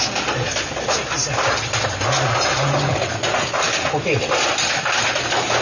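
A man's voice talking, low and muffled, playing through computer speakers.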